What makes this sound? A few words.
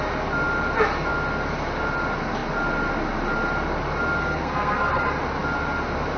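reverse alarm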